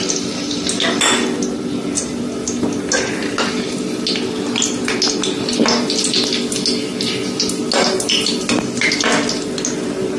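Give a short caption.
Whole spices (bay leaves, cloves, peppercorns, cardamom) frying in hot oil and ghee in a metal kadhai, with irregular crackling ticks and a metal ladle clinking and scraping against the pan as they are stirred. A faint steady hum runs underneath.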